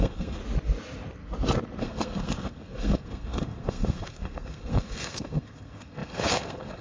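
Cardboard box and clear plastic packaging tray of an LED light kit being handled as the lid is opened: irregular scraping, crinkling and light knocks, with the loudest sharp crackle about six seconds in.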